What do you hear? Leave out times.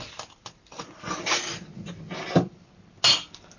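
A metal fork clicking and scraping against a plate of boiled pelmeni.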